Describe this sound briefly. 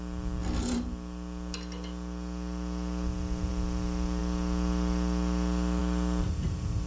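Wood lathe running with a steady electric hum, with two long stretches of rough, intermittent scraping and knocking noise over it.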